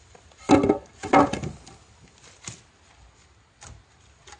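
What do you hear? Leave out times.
Wooden knocks and clunks as shiitake-growing logs and wooden slats are handled on a rack.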